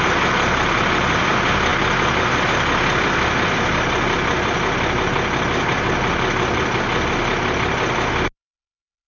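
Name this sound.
fire engine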